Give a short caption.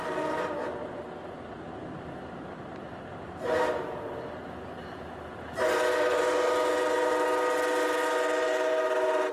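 MARC MP36PH-3C diesel locomotive sounding its horn for a grade crossing.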